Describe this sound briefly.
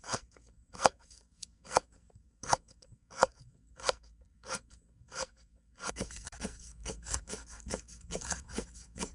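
Large kitchen knife chopping on a wooden board.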